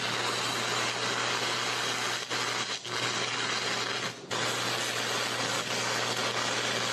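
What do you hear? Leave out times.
Stick-welding arc at 225 amps from a 3/32-inch Hobart cutting and chamfering electrode, crackling and hissing as it burns into steel sheet and plate.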